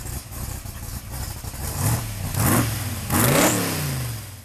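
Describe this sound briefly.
Roush 402R V8 with side-exit exhaust pipes, running steadily at low revs.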